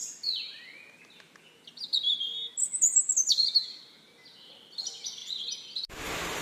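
Small birds chirping and calling in short, high phrases that fall in pitch. About six seconds in the sound cuts abruptly to a steady rush of heavy rain.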